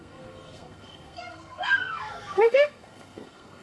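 A young child's voice: a high-pitched squeal that rises and falls about two seconds in, then a few short, loud vocal sounds.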